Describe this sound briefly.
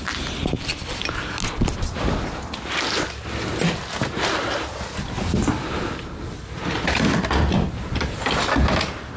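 Irregular clicks, clanks and scrapes of scrap metal being handled and cut: a brass hose bib on copper pipe worked with long-handled cutters.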